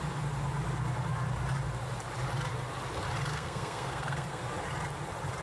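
Long-tail boat engine running steadily under way, a low hum with wind and water noise over it, dropping off suddenly near the end.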